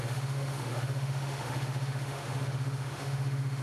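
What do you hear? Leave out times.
Tugboat's diesel engine running hard under way, a steady low drone with a fast, even throb, with a rushing hiss over it.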